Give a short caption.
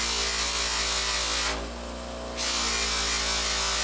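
Ryobi bench grinder running steadily with a motor hum while a small steel Coleman lantern pump cap is pressed against its polishing wheel.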